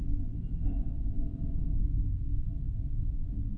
Gaižiūnai, Lithuania, fence
metallic fence between Vyzuonos botanical reserve and crossings. geophone recording, low frequencies. listening it with headphones on-the-site and seeing all crossings it reminds me some kind of deserted taiga...